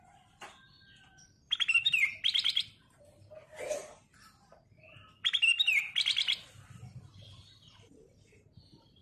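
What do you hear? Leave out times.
Ruby-throated bulbul (kutilang emas) singing.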